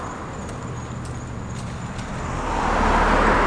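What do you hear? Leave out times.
A car passing on the road.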